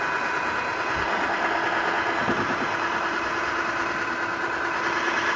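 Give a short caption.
Cordless drill spinning a propeller on a long shaft (a drill paddle) to push a kayak.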